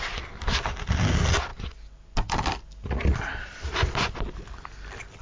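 Foil-paper lid of a paper instant-noodle cup crinkling as it is peeled off and set down, then chopsticks clicking and scraping in the cup as the soaked noodles are stirred, in irregular short knocks.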